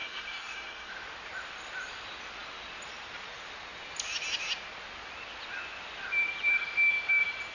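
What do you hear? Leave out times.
Small songbirds calling over a steady outdoor hiss.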